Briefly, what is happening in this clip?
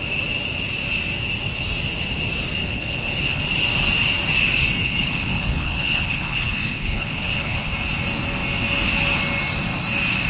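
A Rockwell B-1B Lancer's General Electric F101 afterburning turbofan engines running as the bomber rolls along the runway: a steady jet rumble with a high-pitched whine over it.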